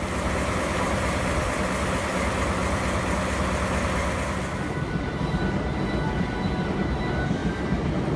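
DE10 diesel locomotive passing with a train of unpowered cars in tow: its engine runs steadily under the rolling noise of the wheels on the rails. Faint high ringing tones join about halfway through.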